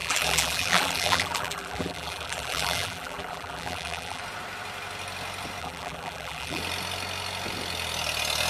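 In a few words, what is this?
tractor engine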